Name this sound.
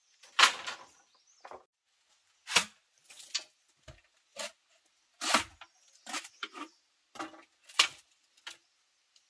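wood chopping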